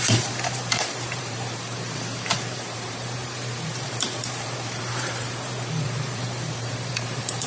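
Sharp, single clicks of a newly soldered replacement micro switch under the open Mionix Naos 7000 mouse's scroll wheel, pressed about nine times at irregular intervals, the loudest near the start and a quick pair near the end. The switch clicks like a working middle mouse button.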